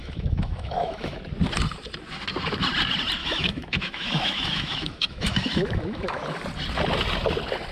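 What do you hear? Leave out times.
Knocks, rubbing and rumble from a gloved hand and a baitcasting reel right against the microphone while a bass is reeled in and landed.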